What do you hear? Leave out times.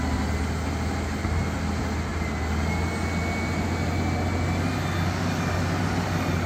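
Heavy vehicle engine running hard, its pitch rising and falling in three long surges with brief dips between them, as if working under load.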